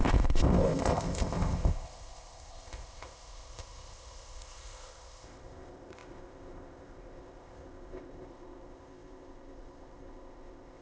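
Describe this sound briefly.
Road and engine noise from inside moving cars.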